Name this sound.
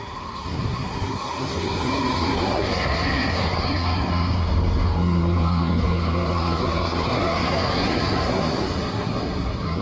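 train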